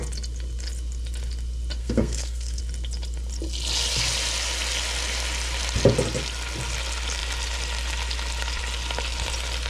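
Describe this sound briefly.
Flat noodles and chili-flake sauce sizzling in a frying pan as they are stir-fried, with scattered clicks of the utensil against the pan over a steady low hum.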